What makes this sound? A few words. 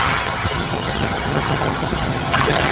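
ocean waves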